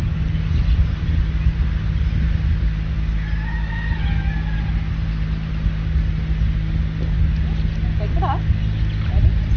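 Steady low rumble of wind and background noise, with a rooster crowing faintly once near the middle and a short higher call near the end.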